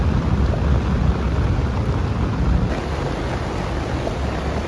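Heavy rain falling steadily on a nylon tent rainfly and grass, a dense even patter with a low rumble underneath.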